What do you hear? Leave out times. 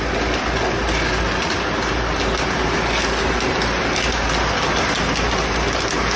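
Electric model train running on its track: a steady rolling hum with a low electrical buzz under it and frequent sharp clicks from the wheels and rail joints.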